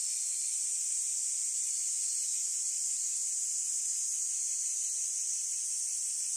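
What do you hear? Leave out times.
Loud, steady chorus of insects.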